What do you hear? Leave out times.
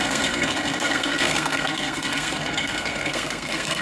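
A homemade wooden gear train driven by an unwinding clock mainspring, with a large copper-sheet fan governor spinning on top, makes a fast whirring rattle of gear teeth. It fades steadily as the spring runs down and the governor slows the mechanism to a stop.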